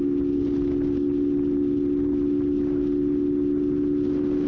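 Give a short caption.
Honda 160 single-cylinder motorcycle engine, its air filter removed, running at a steady cruising speed at an even, unchanging pitch. Heard from the rider's seat, with wind rushing across the microphone.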